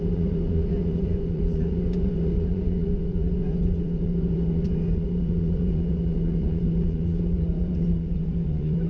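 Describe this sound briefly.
The Boeing 737-800's CFM56-7B turbofan engines, heard from inside the cabin while the plane taxis: a steady drone with two hums over a low rumble.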